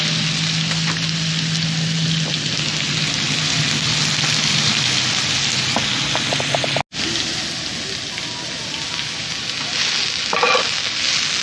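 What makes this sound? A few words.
sizzling meat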